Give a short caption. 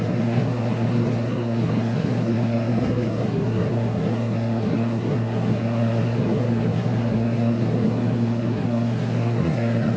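Light aircraft's piston engine and propeller droning steadily, heard from inside the cockpit.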